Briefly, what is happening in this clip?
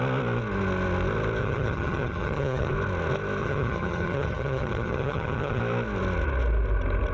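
2017 Honda CRF450R's single-cylinder four-stroke engine under load on a motocross track, its revs rising and falling again and again as the rider accelerates, shifts and backs off for the corners.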